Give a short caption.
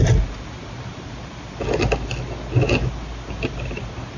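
Small white decorative stones clinking against a glass dish as they are handled and dropped in by hand.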